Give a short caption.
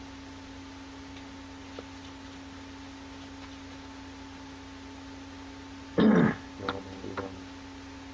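A steady low electrical hum with a couple of faint clicks from playing cards being handled.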